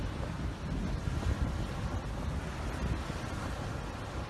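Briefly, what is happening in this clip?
Heavy wind buffeting the microphone in a gusting low rumble, over the steady wash of waves breaking on the beach.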